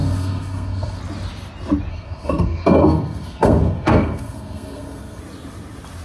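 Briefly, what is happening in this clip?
Metal clunks as a car's driveshaft is worked loose and pulled out from underneath.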